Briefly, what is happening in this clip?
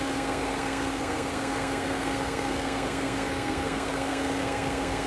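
SOHC 12-valve car engine idling steadily with a constant hum and tone, its freshly refilled cooling system still purging air. The newly fitted cheap water pump runs slightly noisy, as if something is catching in it.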